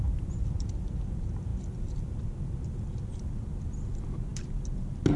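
Steady low rumble of wind on the microphone, with scattered small clicks and two louder knocks near the end from fishing pliers and a hooked largemouth bass being handled.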